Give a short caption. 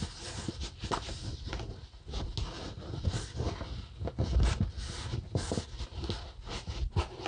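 Fabric rustling and brushing as a blouse and skirt are handled and adjusted on a dress form, with scattered light taps and clicks.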